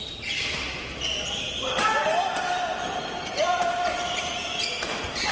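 Badminton doubles rally: sharp racket strikes on the shuttlecock every second or so, in a large echoing hall, with drawn-out shouting voices over them.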